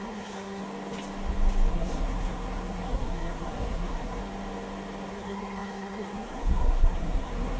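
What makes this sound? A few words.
cooling fan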